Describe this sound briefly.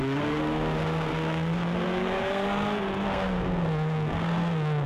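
Škoda Felicia rally car's engine, heard loud from inside the car, revving hard.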